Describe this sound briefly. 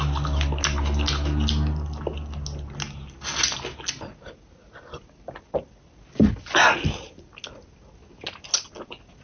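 Close-up eating sounds of a mouthful of rice and fish curry eaten by hand: wet chewing and smacking with short irregular clicks and crunches.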